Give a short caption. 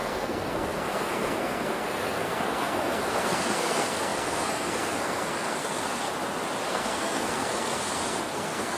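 Lake surf washing steadily against the shore, a continuous rushing noise with no breaks. A thin high hiss fades in and out above it.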